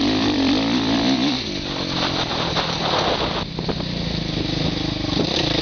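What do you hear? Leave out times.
Suzuki RM-Z 450 motocross bike's single-cylinder four-stroke engine revving hard, heard from a helmet camera.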